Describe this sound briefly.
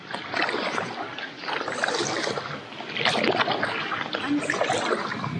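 Kayak paddle strokes dipping and splashing among water lily pads.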